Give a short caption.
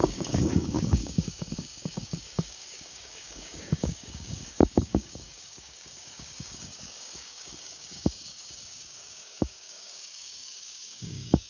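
Battery-powered Thomas & Friends TrackMaster toy engines running on plastic track.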